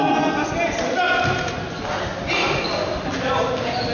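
Voices calling out on a basketball court, several separate shouts, with a basketball being dribbled.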